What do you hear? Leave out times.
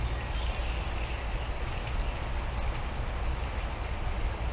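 Steady background noise: a low hum with an even hiss over it, and no distinct sound standing out.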